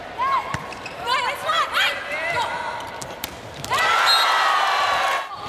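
Volleyball players' court shoes squeaking in short chirps on an indoor court floor, with a few sharp slaps of the ball being hit. About three and a half seconds in, a single held high tone lasts for over a second.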